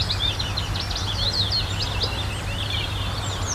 early morning, Co. Clare, Ireland
(sort of) morning chorus, wandering in a field